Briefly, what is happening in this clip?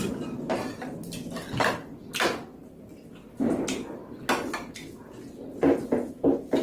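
Eating at a table.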